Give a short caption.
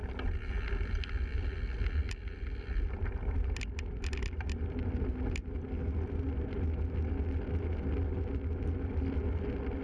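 Single-speed cyclocross bike ridden over rough ground at race pace: a steady low rumble of wind buffeting the microphone and tyres rolling, with scattered sharp clicks and rattles from the bike.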